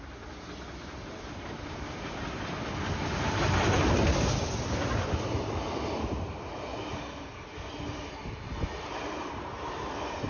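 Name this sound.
steam train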